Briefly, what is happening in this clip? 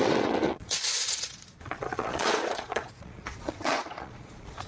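Irregular knocks, clatter and scrapes of marble-run gear being handled and set down: plastic crates holding balls and glass marbles, a plastic tub, and a wooden slope laid on an aluminium trestle.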